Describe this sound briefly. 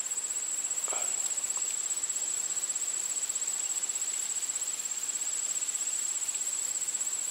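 Insects trilling: one continuous high-pitched trill that pulses rapidly and evenly, over a soft hiss.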